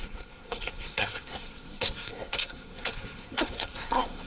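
Knife blade chopping and shaving a wooden stick: a series of sharp wooden chops, about two a second.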